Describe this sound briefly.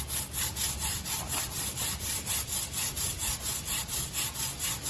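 Hand drill.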